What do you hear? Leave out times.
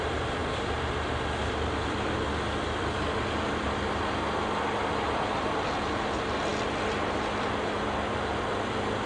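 Diesel engine of an International 4900 bucket truck running steadily, driving the hydraulics that raise and extend the Altec aerial boom.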